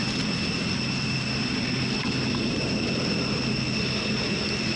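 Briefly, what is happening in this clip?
Steady, unbroken high-pitched insect drone.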